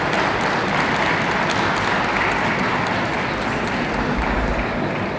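Audience applauding, the clapping thinning out toward the end.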